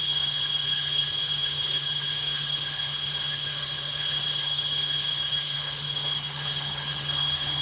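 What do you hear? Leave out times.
Logik front-loading washing machine on its spin cycle: a steady, high-pitched motor whine over a low hum, running evenly throughout.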